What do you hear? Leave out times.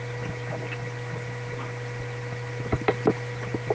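Steady electrical hum.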